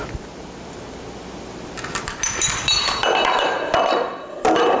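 A chain of dominoes, each one and a half times larger than the last, toppling in sequence. About one and a half seconds in, small ringing clinks start from the tiny pieces. Heavier knocks follow, each louder and lower than the one before, and the impact of the largest domino, over a metre tall, starts right at the end.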